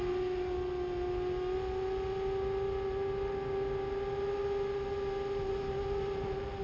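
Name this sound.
drone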